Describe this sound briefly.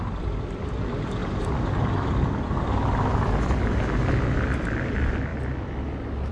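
Wind rushing over the action-camera microphone and tyre rumble from a Bird electric scooter rolling over pavement.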